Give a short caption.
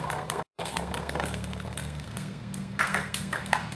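Table tennis rally.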